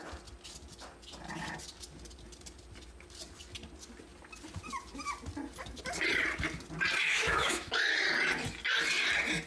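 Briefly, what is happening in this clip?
A litter of three-week-old American bully puppies yelping and whining as they play.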